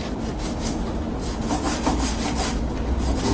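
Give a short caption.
Serrated bread knife sawing back and forth through the edge of a baked sponge cake sheet.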